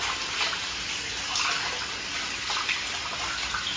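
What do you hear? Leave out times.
Water lapping and splashing gently in a small outdoor plunge pool, with small irregular splashes over a steady trickle.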